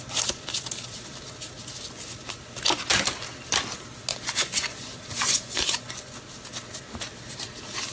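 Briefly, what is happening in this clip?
Scattered light rustles and taps of Pokémon trading cards being handled, a few at a time with pauses between.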